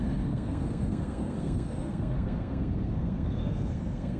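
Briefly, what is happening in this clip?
Freight train of covered hopper cars rolling past: a steady rumble of wheels on rail, with a thin high squeal coming and going.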